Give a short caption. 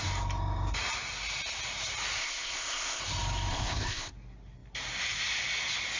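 Airbrush spraying paint: a steady hiss broken by about six short pauses as the trigger is let off.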